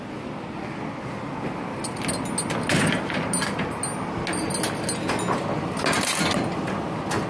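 Metal wire cage rattling and clinking in short bursts as it is handled and opened, beginning about two seconds in and loudest around six seconds in.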